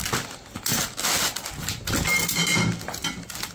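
Handling of a cardboard pizza box: light clicks and knocks, with a short scraping rustle about a second in.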